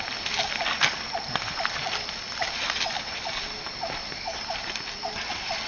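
Outdoor riverside ambience: a short, falling animal call repeating about twice a second over a steady high insect drone, with a few sharp clicks and crunches from the stony riverbank as a fishing net is handled, the loudest about a second in.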